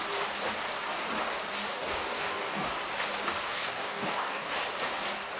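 Steady rushing and splashing of churned water in a counter-current swimming flume with a swimmer stroking through it.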